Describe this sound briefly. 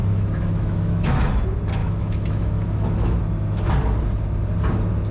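Heavy scrap-handling machine's engine running steadily, heard from inside its cab, with several bursts of clanking and rattling from metal scrap being moved.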